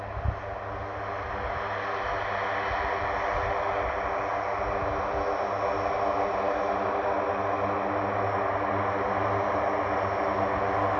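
Lockheed C-130J Hercules taxiing, its four Rolls-Royce AE 2100 turboprops giving a steady propeller drone that grows louder as the aircraft turns and comes closer. A brief thump about half a second in.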